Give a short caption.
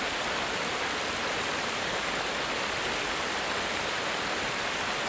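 Water of a small stream cascade rushing steadily: an even, unbroken hiss of falling and flowing water.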